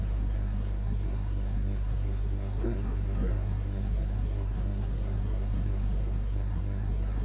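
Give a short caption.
Steady, low electrical mains hum with a buzzy edge, picked up by the recording microphone.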